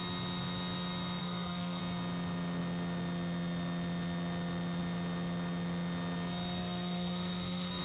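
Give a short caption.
Electric motor and spinning propeller of an RC floatplane heard close up from on board: a loud, steady whine made of several held tones over a rushing hiss.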